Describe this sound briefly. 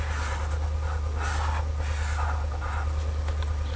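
Felt-tip brush pen scraping across paper in a series of short colouring strokes, over a steady low hum.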